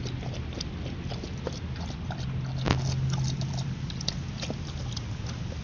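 A dog lapping water from a collapsible fabric bowl: a run of quick, irregular wet clicks, with a sharper one about three seconds in.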